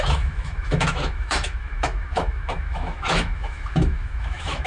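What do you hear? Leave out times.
Gloved hands opening a cardboard trading-card box and handling the card and its plastic case: scattered clicks, taps and scraping rustles, a few sharper knocks among them, over a low steady hum.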